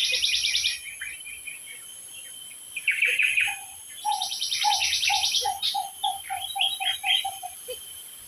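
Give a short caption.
Birds calling.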